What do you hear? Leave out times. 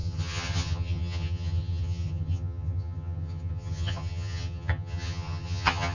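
Large paper sheets of a softcover poster book rustling and sliding as its pages are unfolded and turned by hand, in several bursts.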